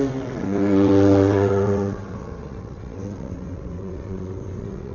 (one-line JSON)
{"title": "San Jacinto de Buena Fe, Ecuador - Buena Fe main street.", "date": "2016-03-02 16:30:00", "description": "While waiting the bus. Tascam DR100", "latitude": "-0.89", "longitude": "-79.49", "altitude": "108", "timezone": "America/Guayaquil"}